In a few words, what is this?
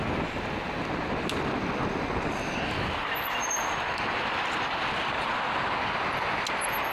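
traffic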